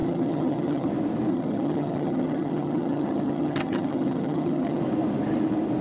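Steady cabin noise of an airliner on descent, with the engines and airflow making a constant low hum. A few brief clicks about three and a half seconds in.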